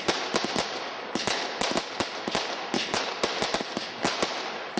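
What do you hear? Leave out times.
Total Turmoil firework barrage cake firing continuously.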